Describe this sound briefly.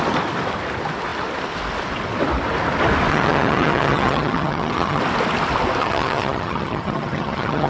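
Sea waves washing against the shore, with wind buffeting the microphone.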